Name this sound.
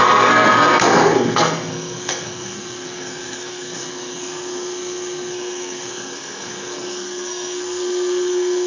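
lathe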